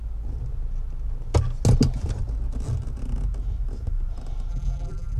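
Hands handling plastic air hoses and their fittings at a truck seat base: rubbing and scraping, with two or three sharp clicks about one and a half to two seconds in, over a steady low rumble.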